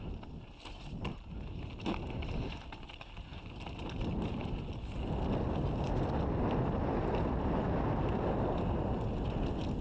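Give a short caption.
Mountain bike rolling fast down a dirt and rock trail, with wind buffeting the bike-mounted camera's microphone over the rattle of the tyres.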